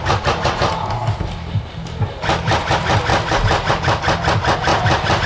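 Airsoft electric gun firing full-auto in two long bursts of rapid, evenly spaced shots, about eight a second. The first burst trails off about one and a half seconds in, and the second starts about two and a half seconds in and runs nearly to the end.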